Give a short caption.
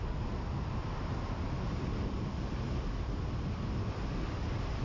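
Steady road noise of a car driving at speed on a highway, a low rumble of tyres and wind with a faint whine that wavers slightly in pitch.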